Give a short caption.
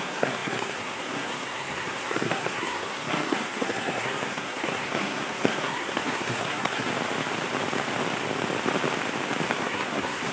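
Heavy rain falling steadily on trees and leaf-covered ground: an even, dense hiss of countless drops.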